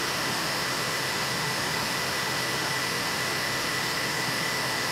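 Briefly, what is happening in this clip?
Siamese pair of Detroit Diesel 6-71 two-stroke inline-six diesels on a generator set, running loud and steady with a high whine over the engine noise, during a cool-down run.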